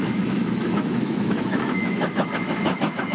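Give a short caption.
Two steam-hauled freight trains, a BR 8F 2-8-0 and a 'Super D' 0-8-0, passing each other on double track.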